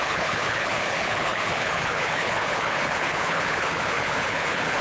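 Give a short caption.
Water of the 9/11 Memorial reflecting pool pouring down the pool's walls and into the central void.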